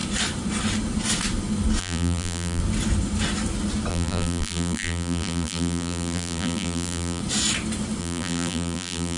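Table knife spreading butter on toast: short, irregular scrapes and light taps, over a steady low hum.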